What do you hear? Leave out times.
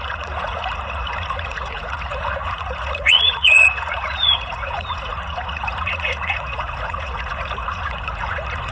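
Steady running water, like a stream or small waterfall, over a low hum.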